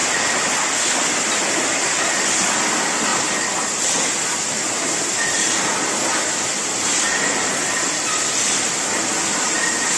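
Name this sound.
factory machinery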